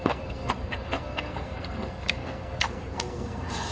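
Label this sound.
chopsticks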